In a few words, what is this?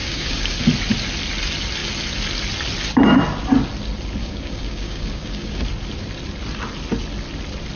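frying sizzle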